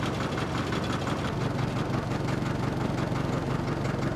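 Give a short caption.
Csepel D-352 fire truck's diesel engine idling steadily with a knocking beat, its sound changing abruptly a few times.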